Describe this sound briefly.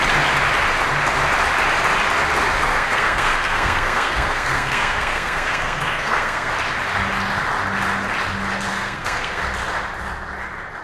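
Audience in a concert hall applauding.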